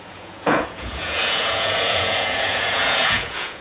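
Stanley No. 3 smoothing plane taking a stroke along the edge of a poplar board, its iron cutting a thin shaving: a knock as the plane sets down on the wood about half a second in, then a steady hissing cut lasting about two and a half seconds.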